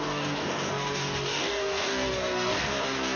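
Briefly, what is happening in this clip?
1972 Ski-Doo Blizzard 797 race sled's 797 cc two-stroke engine running loud, revved up and down again and again.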